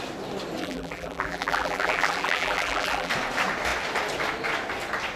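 Audience applauding: a steady patter of many hands clapping, growing fuller about one and a half seconds in.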